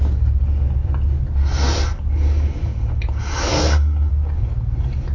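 Two sharp breaths through the nose, about two seconds apart, from someone chewing gummy fruit snacks.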